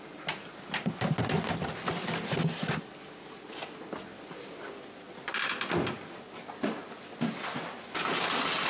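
Kitchen handling sounds: a few knocks and clatters from a pantry cupboard and the things on its shelves. Near the end comes a louder crinkling rustle as a cardboard cereal box and its liner are handled and opened.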